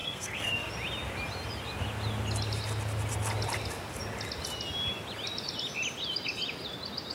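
Birds chirping and singing over quiet outdoor background noise, with a low hum for about two seconds near the middle.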